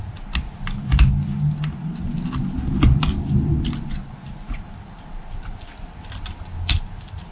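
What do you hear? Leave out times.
Small, irregular metal clicks and taps as tiny screws and tweezers are handled on the metal bracket plate inside an iPhone.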